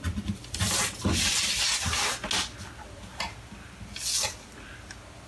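Kraft pattern paper rustling and sliding across a table as the sheet and a cloth tape measure are shifted into place, with a sharp tap about two and a half seconds in and a shorter rustle a little later.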